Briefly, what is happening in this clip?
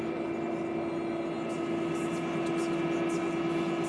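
Moving haul rope of a 1974 GMD Müller T-bar ski lift humming steadily as it runs over the tower sheave trains.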